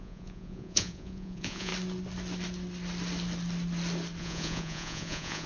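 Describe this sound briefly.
Plastic packaging being handled.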